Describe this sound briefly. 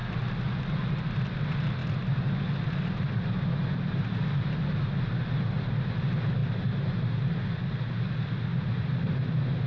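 Falcon 9 rocket's nine Merlin 1D first-stage engines firing during ascent: a steady rushing noise. It grows louder.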